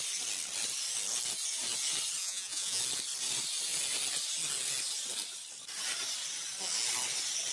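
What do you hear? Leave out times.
Electric demolition hammer with a chisel bit chipping ceramic tiles off a concrete wall, with tile pieces cracking off and clattering down.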